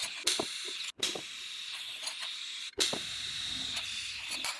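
TIG welding arc hissing and crackling on a machine-pulsed fusion weld of thin stainless steel with no filler. The arc breaks off briefly about a second in and again about three seconds in, then cuts off near the end.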